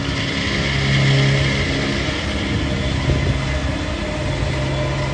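New Holland self-propelled swather running at speed as it cuts hay: a steady engine drone with a hiss over it, swelling a little about a second in.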